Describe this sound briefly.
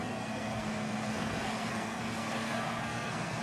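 John Deere self-propelled forage harvester running under load while chopping corn for silage: a steady heavy drone with a few held whining pitches over it.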